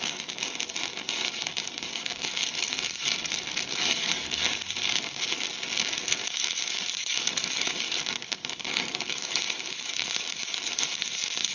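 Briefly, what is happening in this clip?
A homemade battery-powered stick welder, its current limited by a water-bath liquid rheostat: a few short, sharp crackles as the rod is touched to the workpiece.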